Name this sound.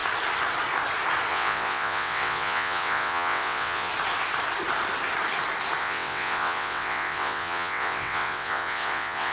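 audience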